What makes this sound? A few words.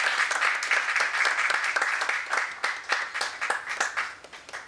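applause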